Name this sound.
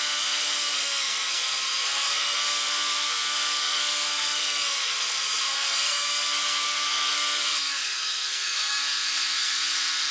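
table saw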